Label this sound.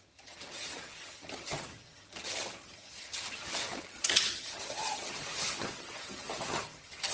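martial arts uniform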